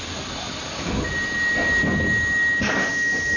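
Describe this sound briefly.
Stockholm Metro C6 train's sliding doors closing before departure.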